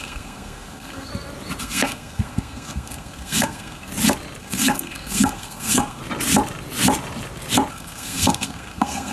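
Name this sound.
knife chopping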